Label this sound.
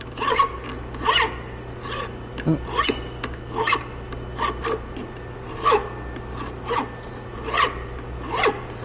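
file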